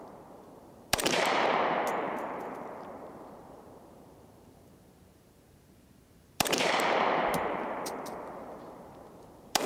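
Three pistol shots from a Glock 20 in 10mm, fired with hand-loaded 175-grain Lee cast-lead semi-wadcutter bullets lubricated with Lee Liquid Alox, through an Alpha Wolf barrel. The shots come about a second in, about six and a half seconds in and about nine and a half seconds in, a nice little pop each. Each one is followed by a long echo that fades over a few seconds.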